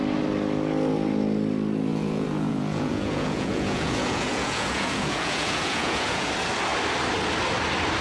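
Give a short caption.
Boeing 737-900ER's jet engines whining at low power with steady tones through the touchdown.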